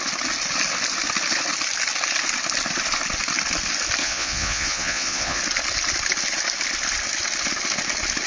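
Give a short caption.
Steady rushing of flowing water, unbroken and even in level.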